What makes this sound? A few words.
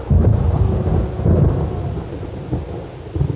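wolf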